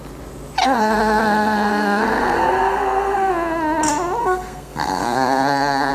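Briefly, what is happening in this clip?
Dog whining in long, drawn-out, high-pitched tones while tugging on a toy in a tug of war, the pitch wavering.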